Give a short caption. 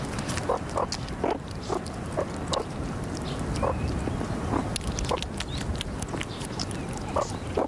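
A meerkat eating from an opened tortoise egg, chewing and licking at it, with many small sharp clicks of cracking eggshell.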